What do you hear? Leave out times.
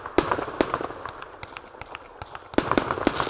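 Skysong SF-8101 Sky High 100-shot consumer fireworks cake firing shot after shot: rapid overlapping launch thumps and bursts with crackling.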